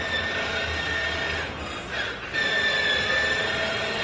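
Battery-powered 6-volt ride-on toy quad's electric motor and gearbox whining steadily as it drives on a hardwood floor. The whine weakens and drops in pitch about one and a half seconds in, then picks up again at full strength about a second later.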